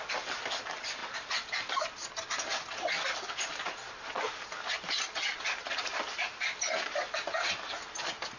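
Miniature pinscher puppy panting fast and unevenly, in quick breathy strokes.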